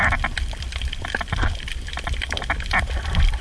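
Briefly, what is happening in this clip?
Underwater sound picked up by a camera in its housing on a coral reef.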